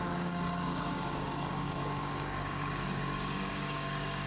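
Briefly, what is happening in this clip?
Small riverboat's engine running steadily as the boat passes.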